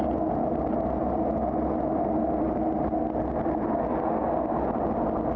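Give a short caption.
Steady wind and road noise picked up by a camera on a moving bicycle, with motor traffic running alongside. A few faint clicks are heard, the kind a road surface jolt makes.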